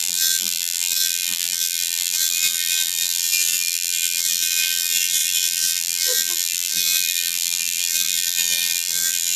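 Electric hair clipper running steadily with a constant buzz, its blades cutting against a closely shaved scalp.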